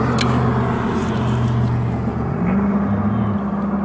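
A motor's steady low hum that steps up in pitch about two and a half seconds in, with one faint click near the start.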